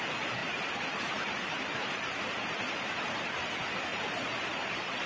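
Steady hiss of background noise with no other sound.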